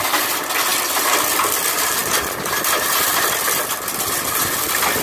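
Hammer mill (16 by 12 inch) running, a loud, steady, dense mechanical noise.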